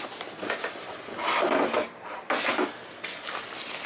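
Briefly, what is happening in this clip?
Cardboard shipping box and a laptop's white protective wrapping sleeve being handled.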